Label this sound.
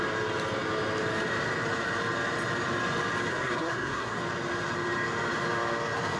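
rock drill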